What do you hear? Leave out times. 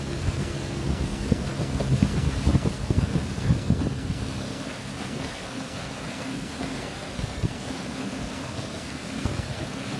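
A 50 hp outboard motor running steadily at speed while towing a wakeboarder, with wind buffeting the microphone and water rushing past the hull.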